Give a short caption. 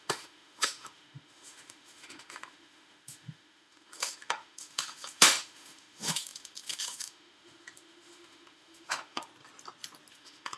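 A taped cardboard box being worked open by hand: irregular crackling, tearing and rustling of cardboard and tape.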